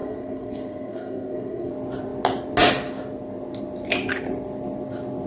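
Eggshell being cracked with a kitchen knife over a steel mixer jar: a few short sharp taps, the loudest a little under three seconds in, then a couple of lighter taps about a second later.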